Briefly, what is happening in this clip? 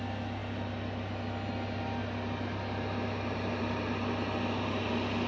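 Electric food dehydrator's fan motor running.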